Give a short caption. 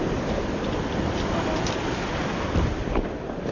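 Sea waves breaking on the rocks of a jetty.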